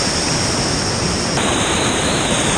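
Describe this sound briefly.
Steady rush of whitewater rapids heard from a kayak running them, with splashing and wind on the microphone.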